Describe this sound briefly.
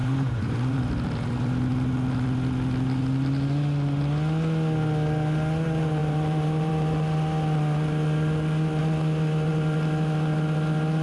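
Arctic Cat snowmobile engine idling steadily.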